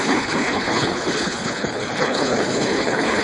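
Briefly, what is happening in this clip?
Freight cars of a long train rolling past at close range: a steady, continuous noise of steel wheels running on the rails.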